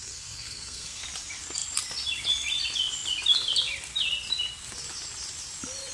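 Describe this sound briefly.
Rain falling in woodland.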